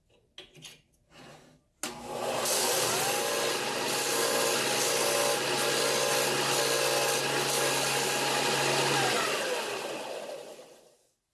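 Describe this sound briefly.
Porter-Cable disc sander starting up and running, with the rasp of a wooden pen blank pressed against the abrasive disc coming and going as the blank's end is squared down to its brass tube.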